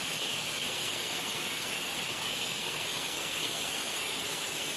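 Heavy rain pouring down: a steady, dense hiss.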